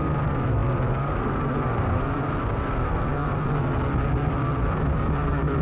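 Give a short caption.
Syma X8C quadcopter's motors and propellers running steadily in flight, heard close up and loud: a constant high whine over a dense lower hum.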